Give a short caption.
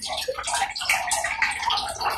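A small paint sponge dabbing and scrubbing white vinyl paint onto a bare wooden cutting board: a close, dense, irregular scratchy patter.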